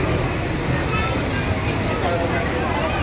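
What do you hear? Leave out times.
Indistinct background chatter of people over a steady low rumble.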